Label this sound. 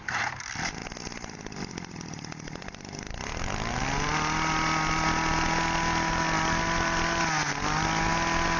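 brush cutter engine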